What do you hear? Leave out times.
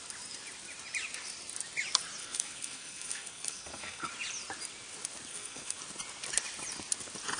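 A horse's hoofbeats on grass as it is ridden around the arena, irregular soft knocks over a steady outdoor hiss, with birds calling now and then.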